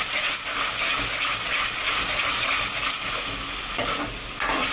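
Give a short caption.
Tomato-onion masala sizzling in hot oil in a metal kadai while it is fried down. A metal spoon clicks and scrapes against the pan as it stirs.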